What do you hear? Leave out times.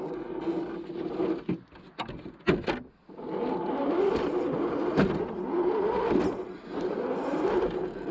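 Axial SCX10 II RC crawler's electric motor and gearbox whining, rising and falling with the throttle, with scraping as the truck crawls over the ground.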